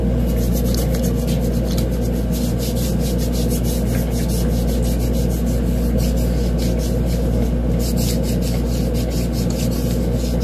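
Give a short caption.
Comb rasping through long hair in quick repeated strokes, over a steady low hum.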